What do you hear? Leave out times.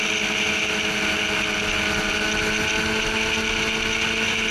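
Sportbike engine under way, heard from the rider's seat with steady wind rush over the helmet.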